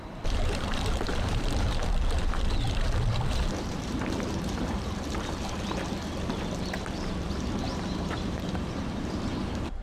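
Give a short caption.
Steady rushing water, loud and even, changing in loudness and tone at several abrupt cuts.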